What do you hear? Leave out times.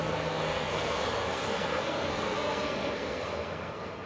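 Jet airliner engines running steadily.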